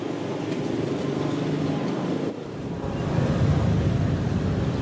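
Engine noise of a Piaggio P.180 Avanti twin pusher turboprop in flight: a steady noisy drone that gets louder and deeper about two and a half seconds in.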